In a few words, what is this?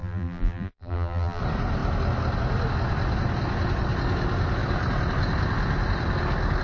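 truck engine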